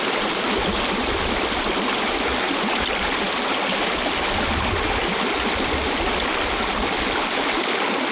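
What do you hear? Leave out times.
A small rocky stream running steadily over stones.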